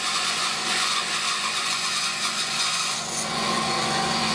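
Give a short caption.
Woodworking power tools running: a bench belt sander flattening wood for a guitar neck, and a bandsaw cutting a wooden strip, with abrupt changes in the sound between cuts.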